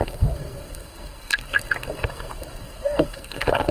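Muffled underwater sound heard from a submerged camera: water gurgling and sloshing with scattered clicks and knocks, and faint muffled voices from above the surface.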